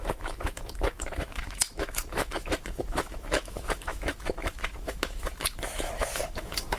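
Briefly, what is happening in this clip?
Close-miked mouth sounds of eating: wet chewing and lip-smacking made of many quick small clicks, with a few louder slurps along the way.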